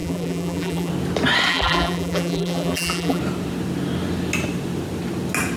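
A breath out after a drink of water, then a few light clicks and taps, the sharpest about three seconds in, as a plastic water bottle is set down on a wooden table.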